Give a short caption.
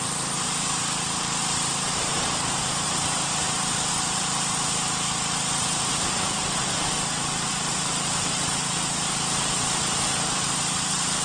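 Troy-Bilt 2200 psi pressure washer with an oscillating tip spraying water onto a concrete sidewalk: a steady hiss of the water jet, with the machine's even hum underneath.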